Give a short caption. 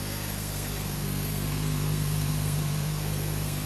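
Steady low hum with an even hiss, the background noise of an old, deteriorated tape sound track, with no other sound.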